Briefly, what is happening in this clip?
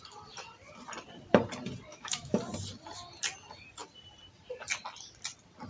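Irregular sharp clicks and smacks of eating rice and fish curry by hand: the mouth smacking while chewing, and fingers working rice on a steel plate.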